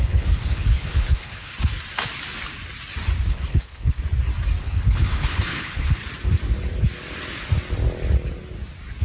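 Outdoor ambience among trees: gusting wind buffeting the microphone with leaves rustling, and a few short, high-pitched trills about 3.5 and 6.5 seconds in.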